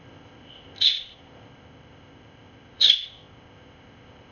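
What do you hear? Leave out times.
Budgerigars chattering and warbling without a break.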